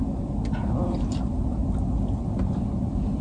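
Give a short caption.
Steady low rumble inside a car's cabin, with faint chewing and small scattered mouth clicks from a person eating a brownie.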